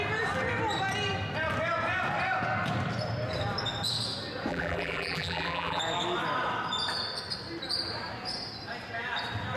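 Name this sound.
scoreboard horn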